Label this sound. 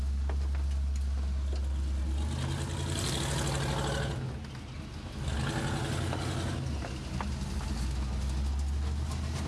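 truck engine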